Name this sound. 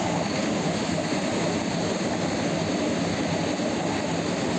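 train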